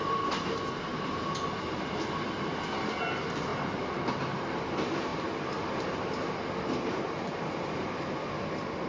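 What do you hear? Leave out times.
Shin-Keisei 8000-series electric train running, heard from the driver's cab: steady wheel and running noise with occasional clicks over rail joints.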